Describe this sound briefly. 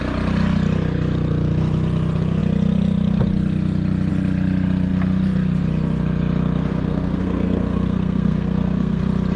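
Gas string trimmer running while its line cuts grass along a fence line.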